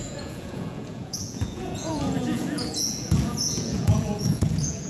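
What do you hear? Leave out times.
Basketball bouncing on a hardwood gym floor during play, with repeated dribbling thuds and a few short high sneaker squeaks, amid voices echoing in the large hall.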